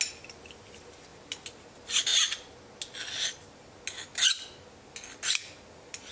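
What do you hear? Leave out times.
Hand file stroked along the beveled edge of a bypass pruner blade to sharpen it.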